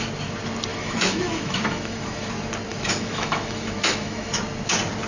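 Pinball machine in play: sharp clacks of the flippers and the ball striking the playfield, loudest about half a second in, about three and a half seconds in and near the end, over a steady low hum.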